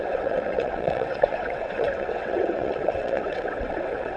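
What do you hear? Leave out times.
Swimming pool heard underwater: a steady wash of water and bubble noise, with scattered sharp clicks.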